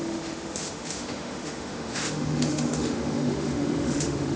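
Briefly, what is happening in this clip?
Palette knife mixing thick paint on a plastic palette and working it over a stencil: faint, soft squishing with a few light clicks and scrapes.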